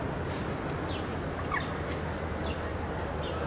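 Small birds chirping outdoors: short, high, downward chirps about twice a second, over a steady low rumble of street ambience.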